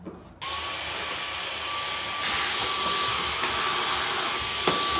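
Cordless Dyson stick vacuum, used as a handheld, switches on about half a second in and runs steadily with a high whine. It gets louder about two and a half seconds in, and there are a few knocks near the end as the nozzle bumps the car seat.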